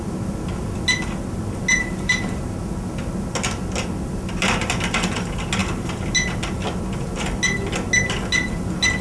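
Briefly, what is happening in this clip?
Movable-shelving control keypad beeping as its buttons are pressed: some thirty short, high beeps, singly and in quick runs, with sharp clicks between them.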